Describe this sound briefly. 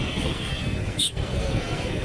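Steady wind rumbling on the microphone.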